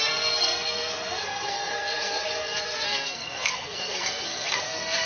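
Radio-controlled racing boats running flat out on the water, several high-pitched motor whines overlapping and sliding up and down in pitch as the boats pass.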